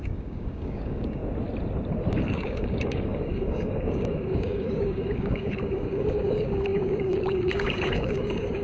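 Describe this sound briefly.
Wind buffeting the microphone and water sloshing around a person wading waist-deep in open water.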